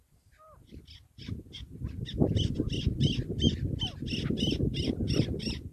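Chukar partridge calling: a long run of harsh chuk notes, about four a second, starting faint and growing louder, over a low rumble.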